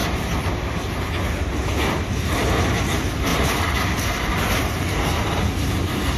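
Freight train of Network Rail hopper wagons running past at speed: a steady rumble of wheels on rail with scattered clatter.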